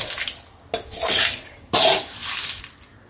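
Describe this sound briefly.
Metal spoon scraping dry-roasted grated coconut and red chillies from a non-stick kadai and tipping them into a steel mixer-grinder jar, a scoop at a time: several short bursts of rustling, scraping pours with brief pauses between.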